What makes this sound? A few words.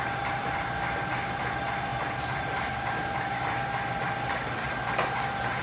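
machine hum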